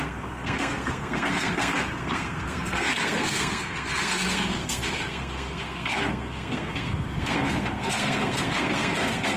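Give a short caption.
Excavator's diesel engine running while bundles of steel reinforcing bars clank and rattle against each other and the truck bed as the bucket lifts them off a flatbed truck.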